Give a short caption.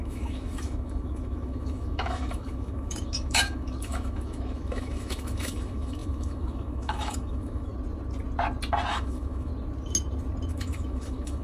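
Metal and wooden spoons scraping and clicking against a grill pan as fried rice is scooped up, in scattered sharp clicks, some in quick clusters, over a steady low hum.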